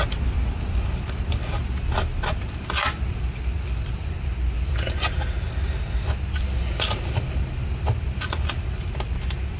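Scattered small clicks, ticks and light scraping from hand work inside an opened MacBook Pro's aluminium case while old battery adhesive strips are peeled up, with one sharp click about two and a half seconds in.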